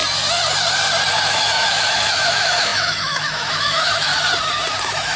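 Vintage Tomy/Taiyo Buggy Monster 6WD RC car's electric motors and gearboxes whining as it drives across grass, the pitch wavering up and down. It cuts in abruptly at the start.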